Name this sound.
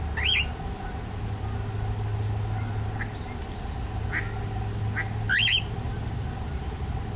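bird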